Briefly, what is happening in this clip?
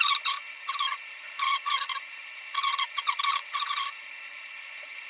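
A tool scraping across an iPhone 11 Pro Max logic board as flux and solder residue are cleaned off the SIM-slot pads.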